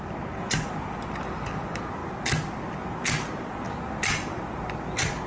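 A small ferro rod set into a plastic paracord survival buckle is struck five times with the buckle's steel scraper blade, throwing sparks. Each strike is a short, sharp scrape, about a second apart.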